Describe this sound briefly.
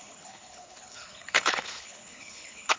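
Sharp snaps of chili pepper stems breaking as the peppers are picked by hand, about a dozen at irregular intervals, a few louder than the rest. Behind them runs a steady high insect drone with soft bird calls.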